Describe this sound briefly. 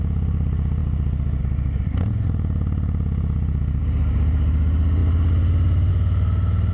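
Harley-Davidson Fat Boy's Milwaukee-Eight 114 V-twin running under way.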